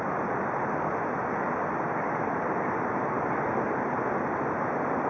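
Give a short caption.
Steady rushing outdoor ambience with no distinct events: an even wash of noise, a mix of wind, water and distant traffic.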